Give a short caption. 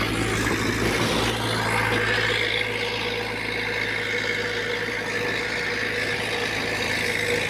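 Diesel engine of a small Komatsu D20P crawler bulldozer running steadily under load as it pushes soil.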